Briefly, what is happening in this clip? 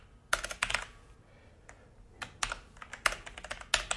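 Typing on a Logitech G413 mechanical keyboard.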